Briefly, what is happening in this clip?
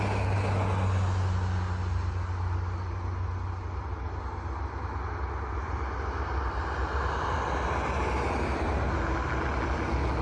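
Road vehicles passing on the adjacent road.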